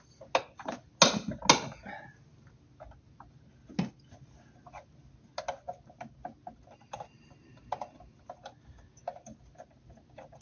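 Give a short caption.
Clicks and knocks of a twist-lock receptacle and its stiff wires being pushed and worked into an electrical box by hand.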